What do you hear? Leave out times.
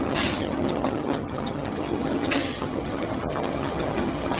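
Narrow-gauge train running, heard from an open carriage just behind the small locomotive: a steady running rumble with the wheels clicking over rail joints at irregular intervals.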